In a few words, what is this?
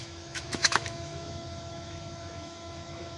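clicks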